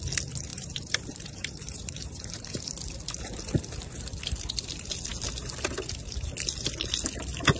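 Water pouring and splashing out of a bullet-holed plastic gallon water jug as it is emptied onto the ground, with two sharp knocks, about three and a half seconds in and near the end.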